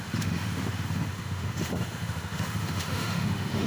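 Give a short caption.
Motorcycle engine running steadily at low speed.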